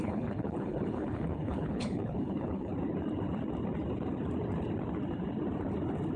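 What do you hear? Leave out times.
Jet airliner engines heard from inside the cabin, spooling up to takeoff thrust.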